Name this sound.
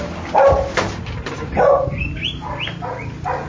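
dog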